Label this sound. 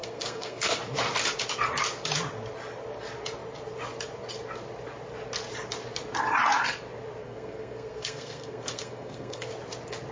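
dog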